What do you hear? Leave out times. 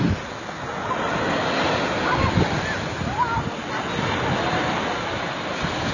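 Sea surf breaking on a beach, a continuous rushing wash that swells and falls, with wind buffeting the microphone.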